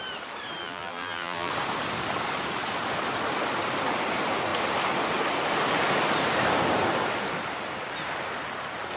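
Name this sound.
waves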